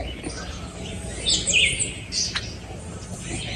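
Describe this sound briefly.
Many birds calling at once: a busy chorus of short chirps and quick downward-sweeping notes, over faint outdoor background noise.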